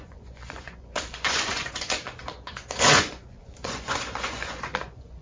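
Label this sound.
plastic bag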